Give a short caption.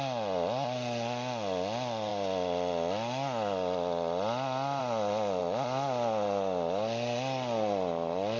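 Two-stroke chainsaw cutting through pond ice.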